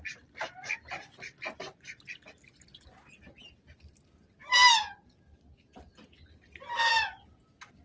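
Domestic geese and ducks calling: a run of short, quick calls in the first two seconds, then two loud single goose honks about two seconds apart.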